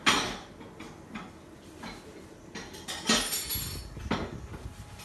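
Kitchen oven door being opened: a few sharp metallic clacks, with a rattle of the door and baking tray about three seconds in. A low hum comes in from the open oven after that.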